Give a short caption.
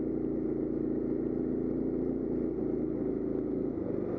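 Coleman CT200U mini bike's 196cc single-cylinder four-stroke engine running steadily under way.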